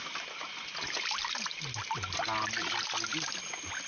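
Water splashing and trickling in a quick run of small splashes, busiest in the middle, with a faint voice underneath.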